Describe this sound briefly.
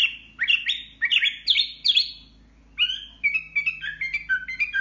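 Chinese hwamei singing.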